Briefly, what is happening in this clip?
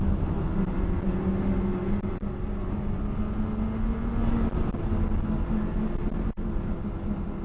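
Snowmobile engine running under way along a trail.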